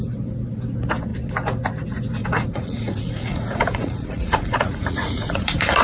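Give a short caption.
A husky nosing and pawing at a plastic sliding-block treat puzzle and a plush toy box, making scattered plastic clicks and scratches.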